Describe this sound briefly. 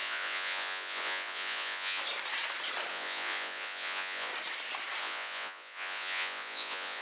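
Freight train of loaded fuel tank cars rolling past, sped up to double speed: a fast, high-pitched metallic clatter and clinking of wheels on the rails.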